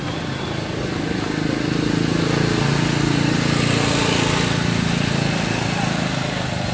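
A motor vehicle's engine passing by, growing louder to a peak midway and then fading.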